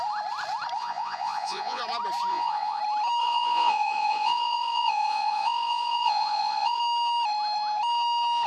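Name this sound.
siren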